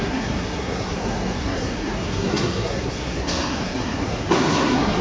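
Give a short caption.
Loud, steady industrial noise from a billet caster's runout roller table and cooling bed carrying red-hot steel billets.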